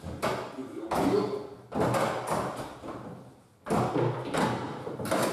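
A tall kitchen cabinet on adjustable legs being shuffled and dragged across the floor: a series of scrapes and knocks, each trailing off, with a pause around three seconds in.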